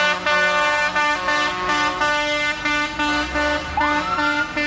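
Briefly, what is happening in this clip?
Cement mixer trucks blowing their air horns over and over, several horn tones sounding together in short and long blasts, with short rising whoops among them and diesel engines running underneath.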